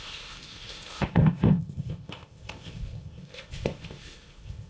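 A branch dragged over dry leaves and twigs, a soft rustling hiss, for about the first second. Then plastic fuel cans and a funnel are handled, with two loud knocks about one and a half seconds in and a string of lighter clicks and knocks after.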